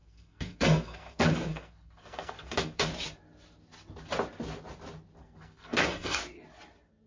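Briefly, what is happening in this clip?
Loose plaster being pulled off an old brick wall by hand: repeated cracking, tearing and crumbling as the sheets break away, with debris dropping to the floor.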